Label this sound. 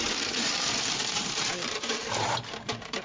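chain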